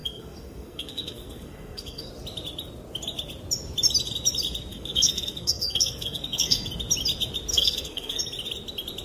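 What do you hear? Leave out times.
Female European goldfinch calling: fast, twittering runs of chirps with quick rising notes above them. They come in two long dense bouts, with scattered single chirps between them.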